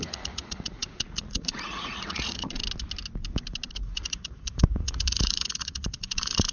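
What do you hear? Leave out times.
Large spinning reel (Daiwa Certate SW 10000) being wound against a hooked fish: a fast, even run of clicks from the reel's gears as the handle turns, pausing briefly a couple of times, with a few sharper knocks.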